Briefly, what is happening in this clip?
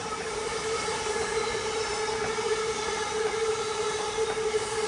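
Amtrak Northeast Regional passenger train approaching and passing at speed on the electrified Northeast Corridor, growing steadily louder.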